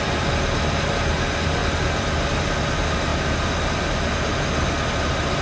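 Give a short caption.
A parked SUV's engine idling steadily, a continuous low hum under an even hiss.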